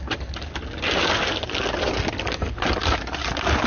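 Shopping bags rustling as they are shifted about in a car boot, with a few sharp knocks about three seconds in.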